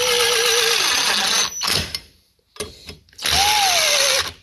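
Electric screwdriver running twice, about 1.8 s and then about 1 s, with a whine, driving the screws of a Stihl FS 110R trimmer's clamshell crankcase down snug. A sharp click comes just under two seconds in.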